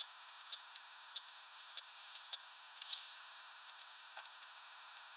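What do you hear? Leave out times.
Hawfinch cracking seeds in its heavy bill: irregular sharp clicks and cracks in clusters, with short pauses between them.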